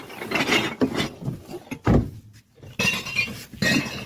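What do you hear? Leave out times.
Glass bottles clinking as they are taken from a cardboard box and dropped into glass-recycling bins, knocking and smashing inside the containers.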